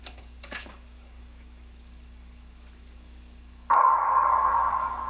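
A couple of light clicks from the Kenwood TS-940S transceiver's front-panel power switch. About four seconds in, its speaker comes on suddenly with loud, steady receiver static carrying a steady whistle, as the radio powers up from its new supply.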